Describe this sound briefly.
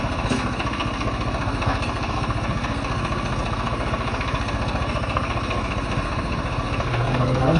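Swaraj 855 tractor's three-cylinder diesel engine running with an even exhaust beat.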